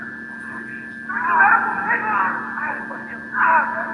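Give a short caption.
Film soundtrack voices played through small laptop speakers, coming in short scattered bursts, over a steady electrical hum.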